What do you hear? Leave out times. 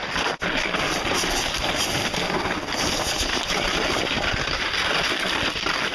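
Steady crunching of footsteps in Kahtoola MICROspikes on hard-packed snow, mixed with fleece clothing rubbing against the microphone.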